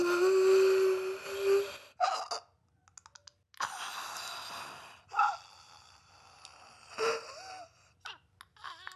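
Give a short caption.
A woman crying out, gasping and sobbing in distress in short bursts.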